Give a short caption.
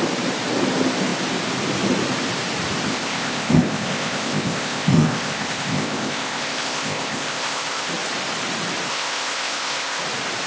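Thunderstorm.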